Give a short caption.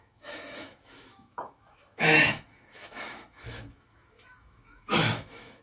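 A man breathing hard and gasping, out of breath from a long set of burpees and kettlebell thrusters.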